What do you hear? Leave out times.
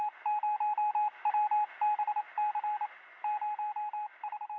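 Morse code-style beeping.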